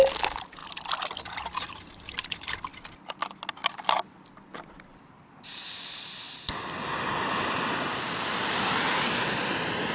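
Handling clatter of a small backpacking stove being unpacked from its plastic case and fitted to a gas canister. About five and a half seconds in, gas starts hissing from the burner, a sharp click follows a second later, and then the lit canister-stove burner runs with a steady roar.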